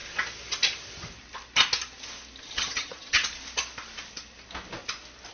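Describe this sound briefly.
An egg frying in oil in a small square pan, a steady sizzle with irregular sharp crackles and spitting pops.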